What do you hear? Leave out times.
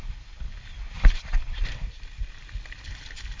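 Mountain bike descending a rough dirt trail at speed: a steady low rumble of tyres over dirt, with sharp clunks and rattles as the bike hits bumps.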